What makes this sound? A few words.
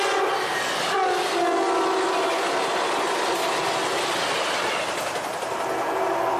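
train horn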